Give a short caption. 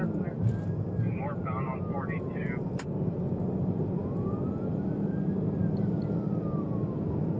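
Police cruiser siren on a slow wail.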